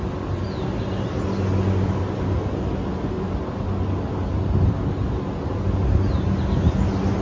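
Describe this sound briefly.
EF81 electric locomotive hauling a rake of unpowered E235-series cars slowly past at departure.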